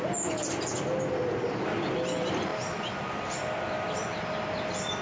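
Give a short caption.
Small songbirds chirping.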